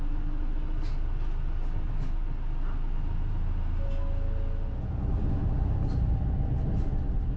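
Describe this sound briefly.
Bus engine and road noise heard inside the passenger cabin, a steady low rumble whose engine note rises and falls as the bus changes speed, with a few small rattles.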